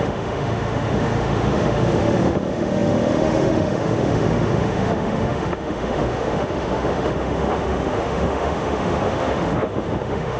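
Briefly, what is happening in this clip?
Honda motorcycle's engine running while riding along a road, its pitch rising and falling with speed, under steady wind and road noise.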